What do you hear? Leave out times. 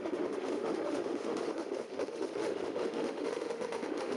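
Summer bobsled running fast down a stainless-steel trough track, heard from on the sled: a loud, steady rumble and rattle of the sled on the metal chute.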